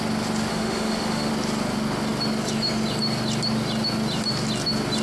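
A steady low hum with a slight pulsing, with a bird's high, repeated short chirps and quick falling notes over it.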